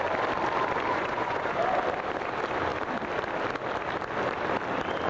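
Audience applauding at the end of a concert band piece, with a few calls rising above the clapping near the start.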